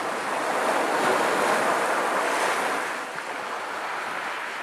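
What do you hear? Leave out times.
Small sea waves washing up over a pebble beach.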